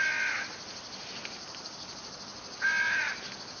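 A crow cawing twice, two single harsh caws about two and a half seconds apart, over a steady faint high hiss.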